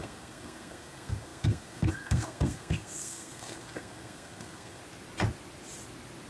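Fiberglass targa roof panel being pressed and pushed into place on the car by hand, knocking against its seat: a quick run of about six knocks, then one more a couple of seconds later.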